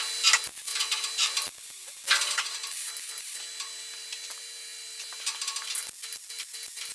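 MIG welder tack-welding thin car-body sheet steel: rapid crackling that stops at the start, a few seconds of rustling and handling, then crackling again from about six seconds in. A faint steady hum runs underneath.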